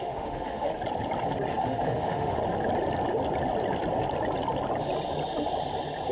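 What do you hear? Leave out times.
Underwater sound heard through a GoPro's waterproof housing: a steady, muffled rush of water with scuba divers' exhaled bubbles gurgling.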